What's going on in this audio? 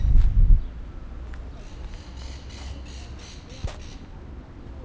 collab-20220426 ParcGuineuetaPlacaCentral Birds Water Dogs Kids Nice Complex
Urban Ambience Recording in collab with La Guineueta High School, Barcelona, April-May 2022. Using a Zoom H-1 Recorder.
Water, Kids, Dogs